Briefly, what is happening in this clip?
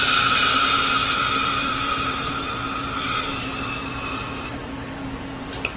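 A long, slow breath out through the nose into hands held over the face.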